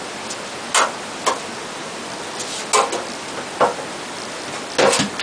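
A ferret moving about in an empty enamel bathtub and working at the metal drain plug: sharp knocks and clicks at uneven spacing, about a second apart, with a quick cluster of them near the end.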